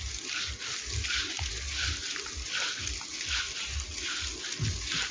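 Footsteps walking on a grassy path at about two steps a second, each a soft thud with a brief swish of grass.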